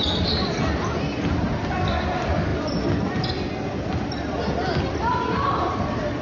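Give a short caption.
Basketball dribbled on a hardwood gym floor, bouncing now and then, over the chatter of spectators in a large, echoing gym.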